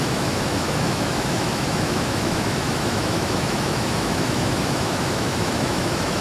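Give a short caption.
Small waterfall rushing heavily into a pool: a steady, unbroken wash of falling water.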